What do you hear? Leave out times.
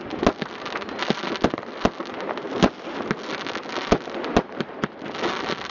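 Many fireworks going off at once.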